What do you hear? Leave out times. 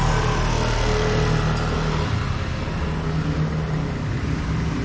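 Road traffic: vehicle engines running close by.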